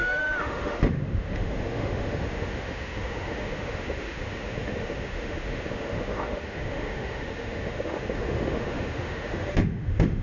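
Fireworks bursting at the sea surface: one sharp boom about half a second in, then two booms half a second apart near the end, over a steady background hum.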